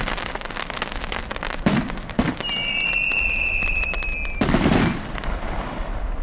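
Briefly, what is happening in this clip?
Italian cylindrical aerial firework shells launching from mortars and bursting in a string of sharp bangs.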